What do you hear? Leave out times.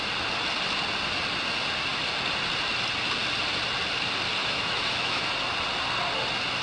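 Steady hiss of water from a garden hose spraying onto grass and wet pavement, with a few faint clicks.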